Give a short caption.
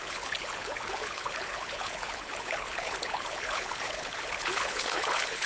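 Small, shallow mountain creek running and trickling over rocks, a steady rush of water.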